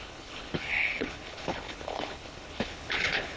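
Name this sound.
footsteps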